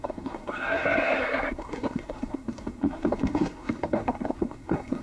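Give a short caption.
Horses' hooves clopping at a walk.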